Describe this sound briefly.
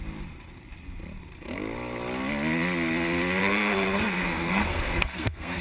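Motocross dirt bike engine revving hard and easing off again and again as it accelerates and shifts along a dirt track.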